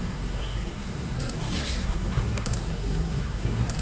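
A few faint computer mouse clicks, made while selecting curves in the CAD program, over near-silent room tone.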